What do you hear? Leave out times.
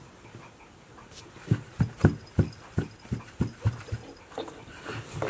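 Cats playing in a cardboard box: irregular bursts of scratching, scuffling and light knocks on the cardboard.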